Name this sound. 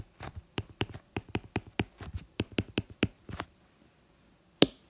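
stylus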